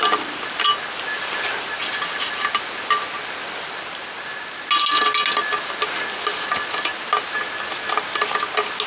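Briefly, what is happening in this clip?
Small metal screws and washers clicking and clinking as they are handled and driven into a printer frame panel with a screwdriver. The clicks are irregular, with a few short flurries of rattling.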